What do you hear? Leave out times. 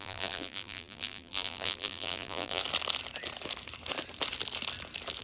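Plastic wrapping crinkling and crackling continuously as gloved hands unwrap a pack of Panini Prestige football cards.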